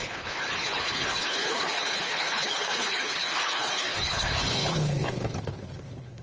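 Steady rushing noise, wind buffeting an action camera's microphone. About four and a half seconds in, a car engine rises in pitch and falls back, as heard from inside the car.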